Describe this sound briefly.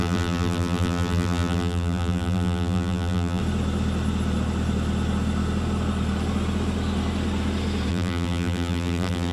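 The supercharged 6.2-litre LSA V8 of a 2015 Cadillac CTS-V Coupe idling steadily with a low hum. It grows a little louder.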